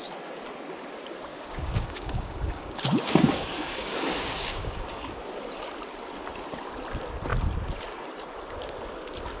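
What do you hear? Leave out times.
River water flowing and lapping against a rocky bank, with wind buffeting the microphone in low rumbling gusts.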